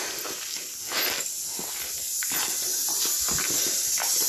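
Footsteps on a path: scattered light clicks and scuffs, with a brief louder rush of noise about a second in, over a steady high hiss that grows stronger near the end.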